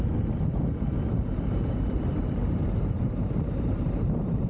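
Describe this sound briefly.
Steady low rumble of a motorcycle ride at speed, wind buffeting the microphone over engine and road noise.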